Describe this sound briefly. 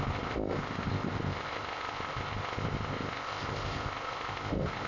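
Scania P270's five-cylinder diesel engine idling steadily while the HIAB loader crane's boom is lowered and extended, with a steady high whine over it and irregular low rumbles.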